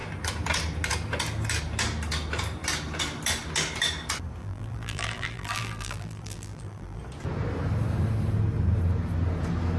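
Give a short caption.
Mechanical clatter: bouts of rapid clicking and rattling over a low steady hum.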